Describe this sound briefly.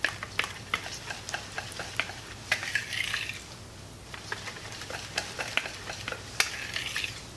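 Wire whisk stirring thick dulce de leche in a glass bowl, as rum is mixed in: its wires click rapidly and unevenly against the glass, with two stretches of sticky, wet swishing.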